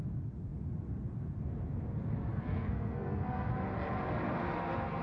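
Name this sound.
race car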